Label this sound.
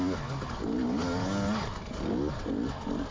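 motorcycle engine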